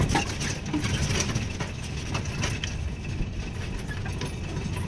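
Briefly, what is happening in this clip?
Old jeep's engine running as it drives a winding road, heard from inside the cab, with frequent small clicks and rattles from the body and fittings.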